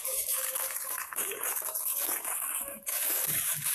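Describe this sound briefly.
Clear plastic wrapping crinkling and tearing as it is pulled off a rolled cloth baby sling, in irregular crackly rustles.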